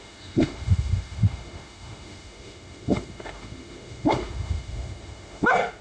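Short animal calls, four or five of them spaced a second or more apart, the last the loudest.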